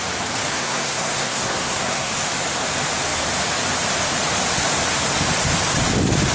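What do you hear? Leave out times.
A steady hiss, like rain or rushing water.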